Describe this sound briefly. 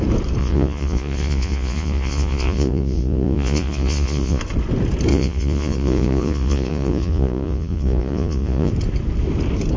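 Mountain bike running fast down a dirt trail: heavy wind buffeting on the bike-mounted camera's microphone, with tyres crunching over the dirt and frequent clattering knocks from the bike over bumps.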